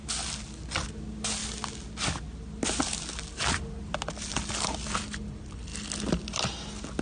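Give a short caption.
Slime being squeezed and poked by hand: first a soft crinkling crunch from fluffy blue snow slime.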